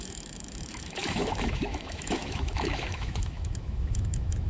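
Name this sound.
water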